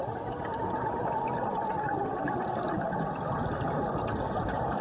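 Muffled, steady underwater rushing noise picked up by a camera in a waterproof housing, with faint scattered clicks.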